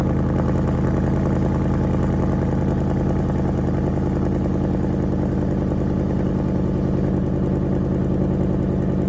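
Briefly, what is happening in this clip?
A 2020 Ford Mustang GT's 5.0-litre V8 idles steadily from a cold start, heard at its quad-tip active exhaust with the valves in normal mode.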